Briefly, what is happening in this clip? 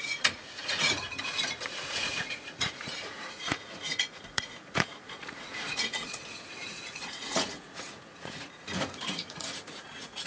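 Dumeril's monitor lizard feeding on a wooden enclosure floor: irregular clicks, knocks and scrapes of its claws and jaws against the board and the food, in busier bursts here and there.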